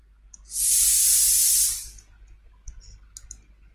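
A loud, steady hiss lasting about a second, starting a little under half a second in. Faint scattered clicks of a pen stylus on a drawing tablet come before and after it as a heading is written.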